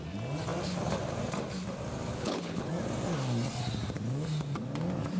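Mitsubishi Lancer Evolution VIII's turbocharged four-cylinder engine revved hard over and over, its pitch rising and falling about five times, with short sharp cracks between the revs.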